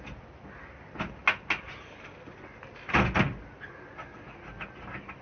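Several sharp knocks: three close together about a second in, then a louder cluster of three or four about three seconds in.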